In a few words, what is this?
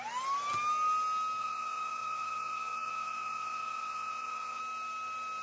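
vacuum cleaner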